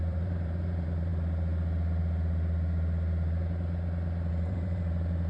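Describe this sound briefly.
Bobcat mini excavator's diesel engine running steadily at idle, a constant low hum.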